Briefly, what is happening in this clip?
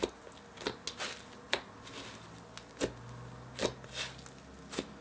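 Soft butter slime made from glue, shaving foam and soft clay being squished and kneaded by hand.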